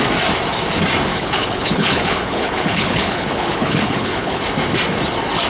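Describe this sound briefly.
Steel wheels of a long rake of bogie cement tank wagons clicking over rail joints as a freight train rolls past, in irregular groups of sharp clicks.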